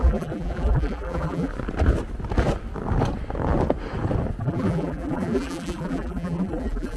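Low rumbling wind and handling noise on an action camera's microphone, with irregular soft thumps scattered through it.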